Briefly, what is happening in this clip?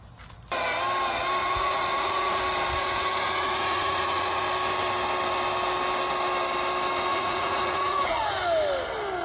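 RYOBI 40V HP brushless cordless chainsaw's electric motor running steadily with a high whine, its chain cutting through a tree trunk.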